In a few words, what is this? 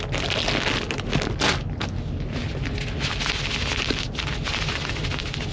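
plastic wrapper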